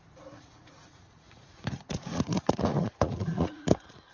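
Handling noise from the recording phone as it slips out of place and falls: about two seconds of loud, irregular knocking and scraping starting about two seconds in, then one sharp knock near the end.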